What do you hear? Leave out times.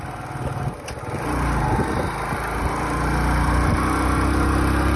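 Motorcycle engine running under way, heard from the rider's seat, with road and wind noise.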